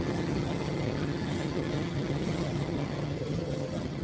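Gothenburg M31 tram running along the track, heard from inside the car: a steady low rumble, with a brief rising squeal near the end.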